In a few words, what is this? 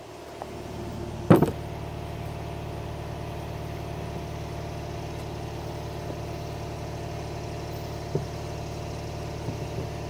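motor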